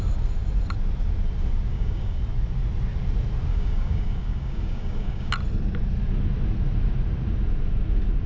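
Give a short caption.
Steady low rumble of a city bus's engine and road noise heard from inside the cabin.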